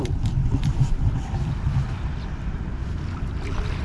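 Low, uneven rumble of wind buffeting the microphone outdoors, with a few faint ticks.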